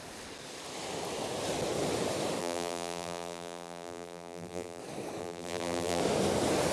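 Surf breaking on a shingle beach, the wash swelling twice, about one and a half seconds in and again near the end.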